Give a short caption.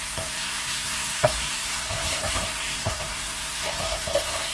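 Ground meat sizzling as it browns in an electric skillet, with a black plastic spatula scraping and tapping against the pan in short, irregular strokes as it is stirred and broken up.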